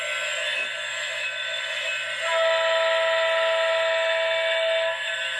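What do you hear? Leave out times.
The soundtrack of a model railroad video played through a computer's small speakers, with no bass: a steady hissy running noise.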